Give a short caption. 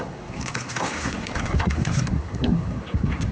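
Scattered light clicks and clinks of metal tongs against a kamado grill's stainless-steel grate as stone fruit is shifted around.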